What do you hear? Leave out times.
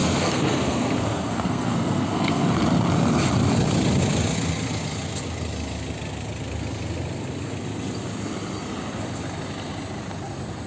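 Street sounds on a cobbled square.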